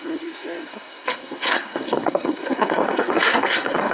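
Cordless impact driver driving a screw through the outer fascia board into the board behind it, running in short bursts with sharp rattling hits about a third of the way in and again near the end.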